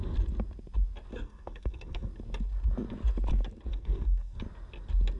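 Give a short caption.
Yamaha Ténéré 700 adventure motorcycle riding over a rough, stony trail: irregular low thumps from the bike jolting, with a busy clatter of sharp clicks and rattles.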